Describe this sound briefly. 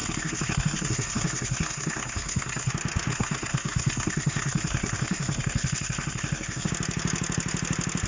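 Small air-cooled engine idling.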